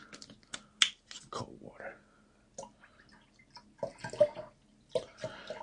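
A clear plastic water bottle being handled: scattered sharp clicks and crinkles of thin plastic, the sharpest crack about a second in.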